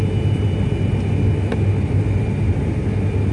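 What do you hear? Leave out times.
Steady drone of an ATR 72 turboprop airliner's engines and propellers heard inside the passenger cabin, dominated by a constant low hum.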